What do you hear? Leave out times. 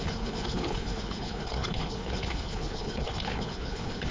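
Steady electrical hum and hiss, with scattered clicks of computer keyboard keys being typed.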